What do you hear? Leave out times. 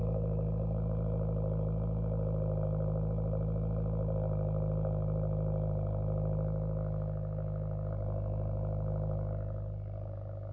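A Subaru WRX's FA20 turbocharged flat-four started on fresh spark plugs, heard at the quad exhaust tips.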